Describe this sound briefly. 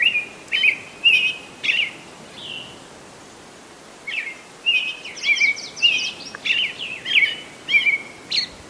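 American robin singing: a long run of short whistled caroling phrases, broken by a couple of brief pauses, with a high, rapid squeaky trill after the first pause.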